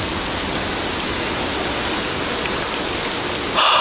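Steady heavy rain, an even hiss, with a short sharp breath about four seconds in.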